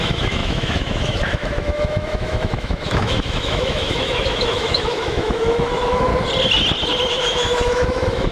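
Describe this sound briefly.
Go-kart driven hard around an indoor track, heard from on board.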